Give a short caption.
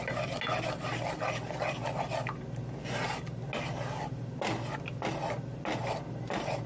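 Wooden spatula stirring and scraping scrambled eggs in a frying pan.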